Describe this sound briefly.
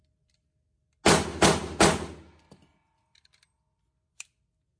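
Handgun shots on an indoor range, each with a short echo off the concrete.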